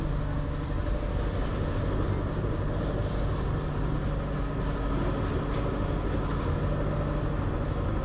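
A tram running: a steady low hum over a constant noisy din.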